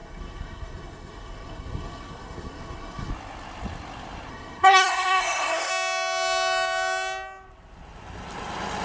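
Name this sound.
rail vehicle horn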